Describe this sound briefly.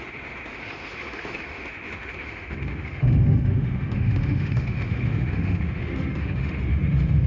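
Steady heavy rain on a truck camper.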